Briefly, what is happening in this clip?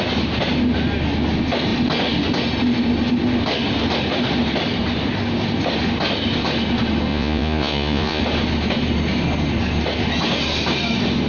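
Passenger coaches of an intercity express train rolling past close by, wheels clattering over the rail joints with a steady rumble.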